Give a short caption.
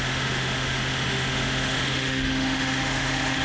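Homemade pulse motor with pulsed drive coils and a large neodymium-magnet flywheel rotor, running on its third, overdrive speed and picking up speed.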